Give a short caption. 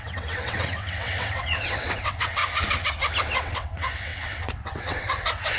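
Chickens clucking in scattered bursts as a puppy runs among them.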